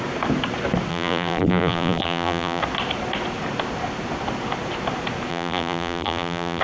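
Small clicks and scrapes of a Contax G lens being seated in a Contax G to Micro Four Thirds adapter and locked by rotating its bayonet, with a louder handling knock about one and a half seconds in.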